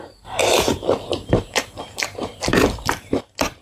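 Close-miked mouth sounds of someone chewing spicy aalu nimki, a crunchy snack coated in chilli sauce: an irregular run of crunches, the loudest a little under three seconds in.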